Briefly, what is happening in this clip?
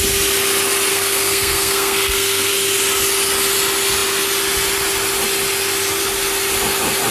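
Dog grooming dryer blowing air through a wet standard poodle's curly coat.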